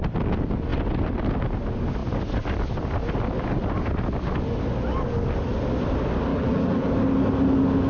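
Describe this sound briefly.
Jet boat running at speed over a shallow river: the engine and jet drive mixed with rushing water and spray, and wind buffeting the microphone, a steady roar throughout.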